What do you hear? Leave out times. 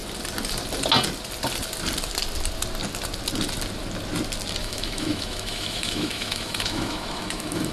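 Beaten egg frying in hot oil in a wok over a gas burner.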